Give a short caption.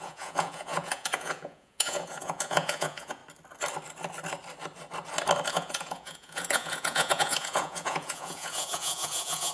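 A stiff hand brush scrubbing a metal belt buckle.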